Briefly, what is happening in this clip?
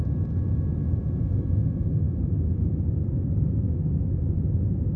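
Steady cabin noise of an airliner climbing after takeoff: engines and airflow make a low, even drone, with two faint steady high tones over it.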